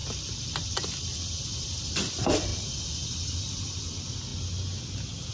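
Roasted armadillo tail being peeled and scraped with a knife over aluminium foil: a couple of light clicks, then two short, louder scraping crackles about two seconds in.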